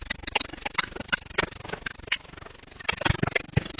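Socket ratchet clicking as it undoes a 13 mm sump bolt on the oil pan: sharp, uneven clicks, with a quick run of them about three seconds in.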